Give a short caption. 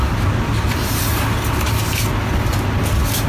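Pages of a large hardcover book being turned by hand: several short paper swishes and rustles, over a steady low hum.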